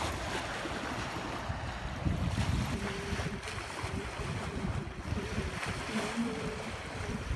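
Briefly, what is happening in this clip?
Small waves washing onto a sandy lake shore.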